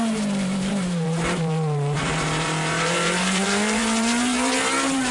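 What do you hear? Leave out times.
Fiat X1/9's four-cylinder engine heard from inside the cabin, running hard under race driving, its note rising and falling again and again as the car accelerates and slows, with a few sharp drops in pitch.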